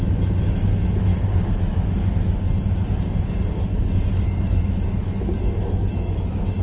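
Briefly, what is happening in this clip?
Freight train cars (covered hoppers, boxcars and tank cars) rolling past at close range: a steady low rumble of steel wheels on rail, slowly easing in loudness, with a few short sharp high sounds from the wheels and couplers.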